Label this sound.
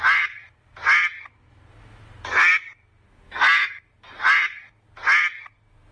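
duck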